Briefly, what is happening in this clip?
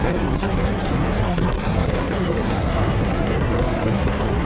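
Small engine of an RC model airplane running hard in flight, heard loud from a camera mounted on the plane. Its note drifts up and down as the plane manoeuvres.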